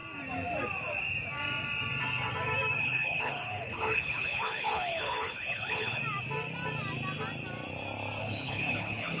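Crowd of protesters shouting and yelling, with a vehicle horn sounding in long toots from about one and a half to five and a half seconds in.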